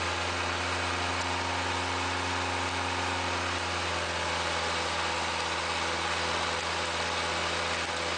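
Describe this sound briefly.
Car engine running in gear with a front wheel removed, spinning the bare brake disc and hub.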